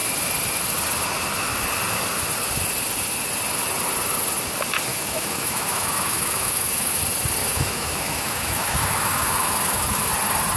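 Insects trilling steadily at a high pitch. A single short sharp chirp comes about five seconds in, and low thumps begin just before the end.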